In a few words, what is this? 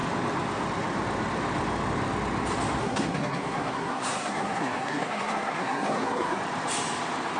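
bus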